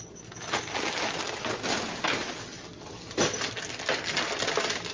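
Plastic bags and paper rustling and crinkling, with light clicks and knocks, as items are handled in a cardboard box; the sharpest click comes a little over two seconds in.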